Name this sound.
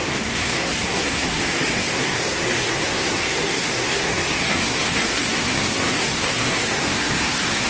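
waterfall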